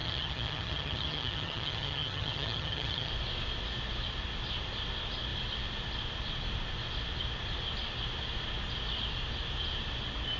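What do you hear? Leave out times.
Outdoor ambience: a steady high-pitched chirring that keeps on without a break, with a low rumble underneath.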